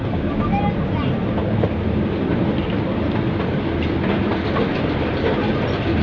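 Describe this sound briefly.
Zoo passenger train running steadily on its track, heard from an open-sided car: a continuous, even rumble of wheels and rolling cars.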